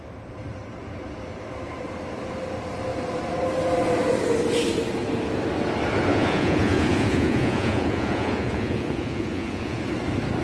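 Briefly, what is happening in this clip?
SNCF BB 26000 electric locomotive hauling a freight train of tank wagons past.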